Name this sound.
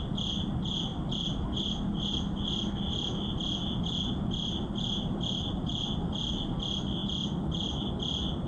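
cricket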